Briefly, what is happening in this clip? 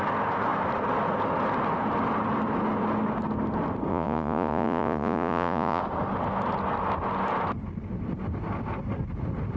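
Steady rushing noise of highway traffic and wind on the camera microphone.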